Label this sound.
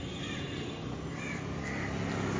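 scooter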